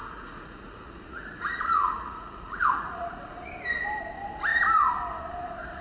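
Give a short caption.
Small birds calling.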